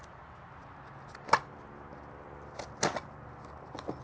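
Cardboard shipping box being handled and opened by hand: a few sharp knocks and scrapes of the cardboard, the loudest about one and a half seconds in, more near the end.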